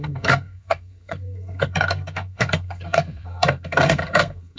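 Rapid, irregular clicks and knocks of small objects being handled close to the microphone, over a low steady hum that stops just before the end.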